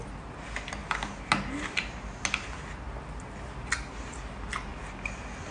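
Light clinks of a metal spoon against a cut-glass bowl and the ice in a fruit punch as it is scooped: a scattering of short, sharp clicks, several close together in the first half.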